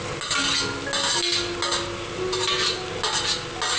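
Metal spoon scraping and clinking against a steel bowl in about six short strokes, as fried soya chunks and boiled potato pieces are pushed out of it into a pan of masala.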